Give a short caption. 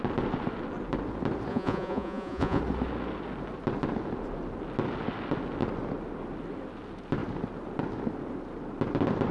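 Aerial firework shells bursting one after another in dozens of sharp bangs.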